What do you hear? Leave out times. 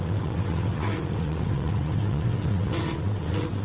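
Ford TW20's six-cylinder diesel engine running steadily under load, driving a Taarup forage harvester that is chopping grass and blowing it into a trailer. Over the engine's drone come irregular short rushes of noise from the harvester's cutter and blower.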